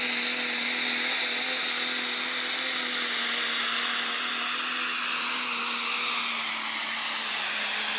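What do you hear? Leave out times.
Diesel pulling tractor at full throttle on a pull.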